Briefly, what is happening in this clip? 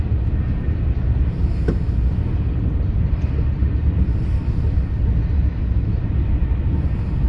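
Steady low rumble of a TGV Duplex high-speed train running, heard from inside the passenger cabin.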